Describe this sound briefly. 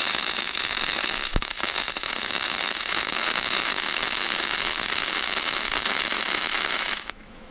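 MIG welding arc from a Vulcan OmniPro 220 running a bead on solid steel with .035 wire.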